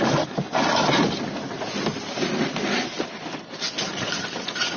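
Cabin air filter being slid out of its plastic housing behind the glovebox: the pleated filter rustles and scrapes against the plastic, loudest about a second in, then softer handling rustles.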